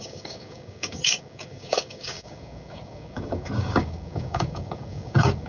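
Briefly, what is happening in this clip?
Long-handled lever pop-rivet tool squeezed in repeated strokes, setting pop rivets through a fan's sheet-metal base. After a few faint ticks it gives a series of sharp clicks and snaps with rattling between them, as the tool grips and pulls and the rivet mandrels break off.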